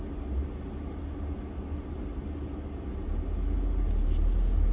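Low, steady rumble of a car's engine and tyres heard from inside the cabin while driving in traffic, swelling louder about three seconds in.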